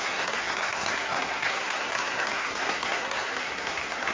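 An audience applauding steadily: a dense, even patter of many hands clapping.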